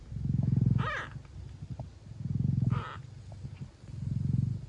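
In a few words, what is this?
cat purr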